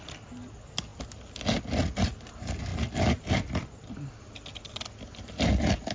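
Utility knife being drawn firmly across asphalt shingles: a run of short scraping strokes at irregular intervals, bunched in the middle and again near the end.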